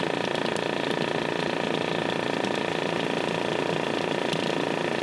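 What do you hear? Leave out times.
Subwoofer driven with a steady low test tone, heard as a loud, steady buzz as the cone shakes a lump of cornstarch-and-water slurry.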